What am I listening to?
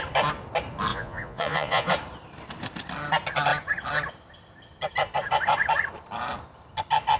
Sound effects > Animals
Waterfowl - Three Geese Honking; Buff Gander, Chinese Goose, and Hybrid Gosling
Three geese that were honking in a pen.
goose, chinese-goose, buff-goose, gosling